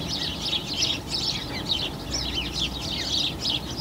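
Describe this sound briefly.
A flock of small songbirds chirping continuously, many quick, high chirps overlapping, heard faintly through a window.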